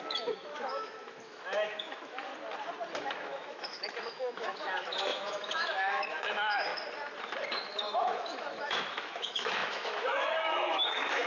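Handball bouncing on a wooden sports-hall floor during play, with players' shouts ringing in the hall. The voices grow louder near the end.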